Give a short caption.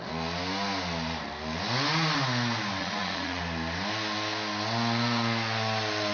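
Chainsaw running under load, cutting into a tree trunk.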